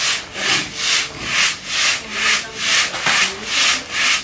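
Wheat grain rattling and hissing in a large wooden-framed screen sieve, swung back and forth by two men in an even rhythm of about two and a half strokes a second. Seed wheat is being sieved clean of chaff and clods before sowing.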